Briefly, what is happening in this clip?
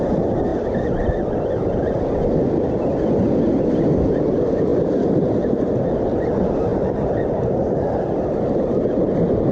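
Wind buffeting the microphone over the steady wash of small waves breaking on a rocky shoreline.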